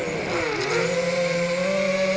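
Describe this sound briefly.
A custom-built quadcopter's electric motors and propellers whining in flight, heard through its onboard camera. Several close pitches waver up and down as the throttle changes.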